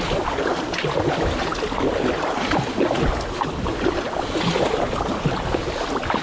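Double-bladed kayak paddle strokes on alternate sides: the blades dip into the water, with irregular splashing and dripping off the blades and against the hull. A low rumble of wind on the microphone runs beneath.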